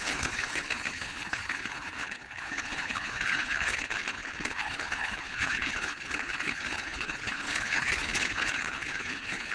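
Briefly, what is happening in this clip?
Slot car's small electric motor whining continuously as it laps the track, slowed down to 60% speed; the pitch wavers up and down and there are frequent small clicks and rattles.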